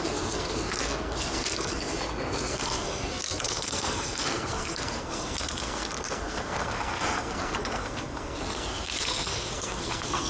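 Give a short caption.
Aerosol spray-paint can hissing in many short bursts against a corrugated metal wall.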